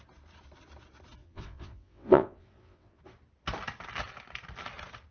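A baby wipe rubbing and rustling against an inked stamp on a clear acrylic plate as the ink is cleaned off. There is one sharp knock about two seconds in, and louder, harsher scrubbing over the last two seconds.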